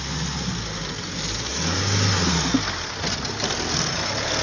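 Mahindra Thar engine revving on an off-road track, swelling to its loudest about two seconds in and easing off again, with a short sharp knock just before three seconds.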